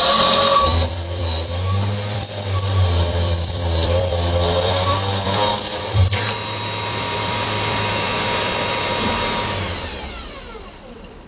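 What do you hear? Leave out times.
Machifit 500W ER11 spindle motor on a lathe cross-slide driving a drill bit into a metal tube: a loud, rough cutting noise over the motor's whine.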